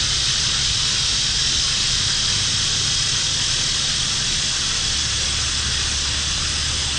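Playback of an outdoor nature recording: a low rumble of distant motorway traffic under a steady high-pitched hiss. The rumble grows louder about five seconds in.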